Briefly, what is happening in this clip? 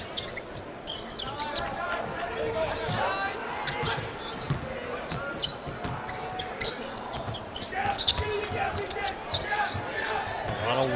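A basketball being dribbled on a hardwood court, sharp bounces over the steady chatter of an arena crowd.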